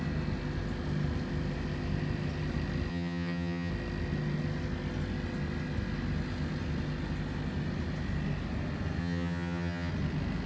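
Steady hum and hiss of aquarium equipment running, with a few held hum tones and no change throughout.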